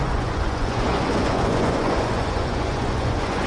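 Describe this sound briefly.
Ocean surf washing onto a beach.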